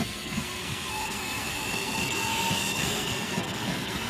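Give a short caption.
A Trenitalia Rock double-deck electric multiple unit approaches and runs past along the platform, growing steadily louder, with a whining tone over the rumble of the wheels on the rails.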